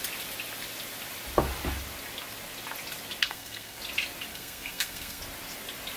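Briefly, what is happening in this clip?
Battered anago (conger eel) tempura frying in a pot of hot oil: a steady hiss with scattered small crackles and pops.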